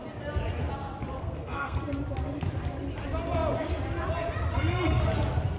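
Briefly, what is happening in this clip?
Indistinct voices calling out across a sports hall during a futsal game, with the thuds of the ball being kicked and bouncing on the wooden court.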